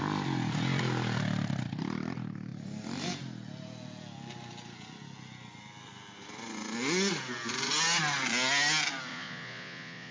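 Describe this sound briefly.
Small dirt bike engines revving up and down as the bikes ride around a dirt track.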